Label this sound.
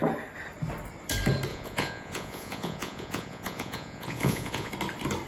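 fork stirring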